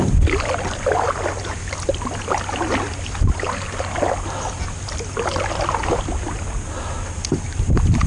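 Canoe being paddled with a double-bladed paddle: the blades dip and pull through calm water, splashing and dripping between strokes, with a few sharp knocks, the strongest just after the start and about halfway through.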